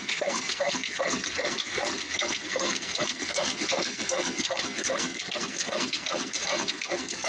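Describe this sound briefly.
Super Nafees 22 horizontal diesel engine running steadily, with a regular beat of exhaust pulses.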